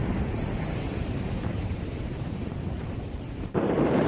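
Low, dense rumble from the Beirut port explosion, picked up by a phone microphone in the blast's aftermath, with no single bang. A little before the end it cuts abruptly to louder wind noise on the microphone of another phone recording.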